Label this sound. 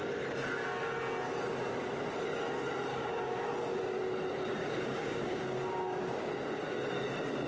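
passenger train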